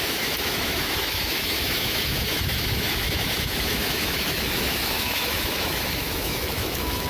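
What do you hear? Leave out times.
Thunderstorm wind blowing steadily just ahead of a tornado, with uneven low rumbling gusts buffeting the microphone.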